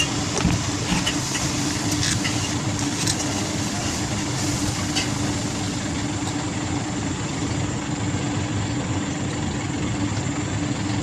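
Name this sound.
fan motor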